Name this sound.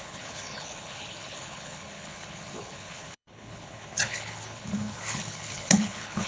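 stirring spoon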